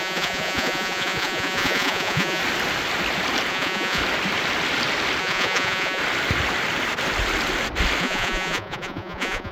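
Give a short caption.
Shallow, rocky mountain stream running over cobbles and riffles, a steady rush of water.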